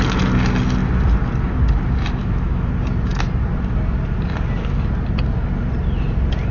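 Mouth sounds of biting into and chewing a crusty baguette sandwich: small sharp crackles of the crust scattered through the chewing, over a steady low rumble.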